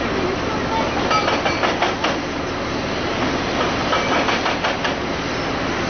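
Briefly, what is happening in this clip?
Hydraulic excavators demolishing a concrete dam: diesel engines running steadily under repeated clusters of clanking and scraping as steel buckets work through concrete rubble and rebar.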